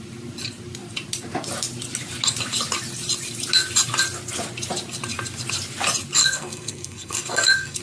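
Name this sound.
spatula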